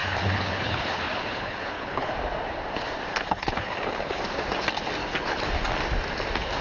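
Hockey skates scraping and carving on rink ice, heard as a steady rushing hiss from a camera worn by the skating player, with several sharp clacks around the middle.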